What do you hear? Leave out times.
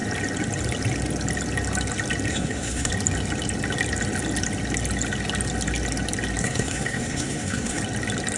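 Aquarium water bubbling and trickling steadily, with a dense fizz of tiny bubble pops.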